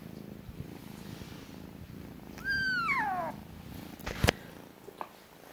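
A kitten purring steadily, with one high meow falling in pitch about two and a half seconds in. A sharp knock follows about a second later, and the purring then fades.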